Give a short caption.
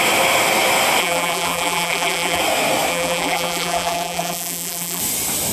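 Toilet-paper roll conveying and film-packing machinery running with a loud, steady mechanical noise.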